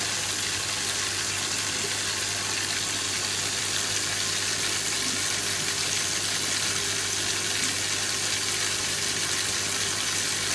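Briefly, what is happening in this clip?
Saltwater aquarium equipment running: a steady low hum of pumps under a constant hiss of moving water.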